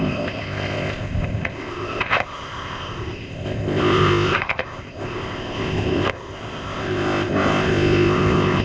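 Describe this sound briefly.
Honda CRF230F trail bike's single-cylinder four-stroke engine, heard from the bike itself, revving up and easing off again and again with a few sudden drops as the throttle closes or a gear changes. Sharp knocks come in from the bike over bumps.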